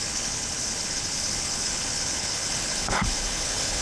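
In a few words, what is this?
insects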